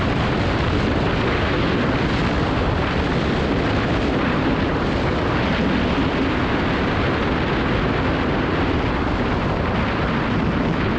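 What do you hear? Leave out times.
Kawasaki Z250 motorcycle at highway speed: heavy wind rush on the microphone over the engine's steady note, which drops slightly in pitch as the bike slows.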